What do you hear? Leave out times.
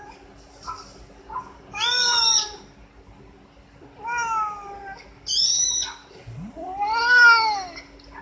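Cat meowing repeatedly: about seven drawn-out calls that rise and fall in pitch.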